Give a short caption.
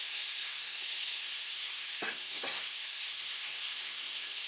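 Diced marinated beef fillet with shallots and ginger sizzling steadily in a hot wok.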